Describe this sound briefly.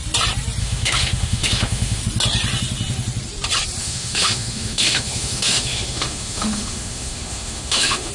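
Steel spatula scraping and clacking against an iron kadhai in irregular strokes as sago pearls are stir-fried and tossed, over a steady sizzle.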